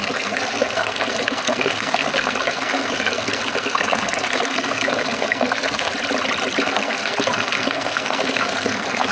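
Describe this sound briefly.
Small stream running over rocks in little cascades and splashing into a shallow pool: a steady, even babble of water.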